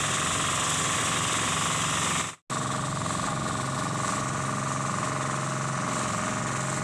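Engine of a motorised outrigger bangka running steadily underway, loud and close with an even low hum. The sound drops out for an instant about two and a half seconds in, then carries on unchanged.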